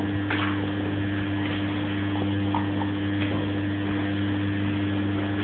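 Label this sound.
electrical hum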